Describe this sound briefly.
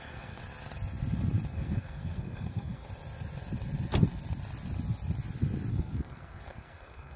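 Small two-stroke engine of a Blade GP 767 backpack power sprayer running steadily.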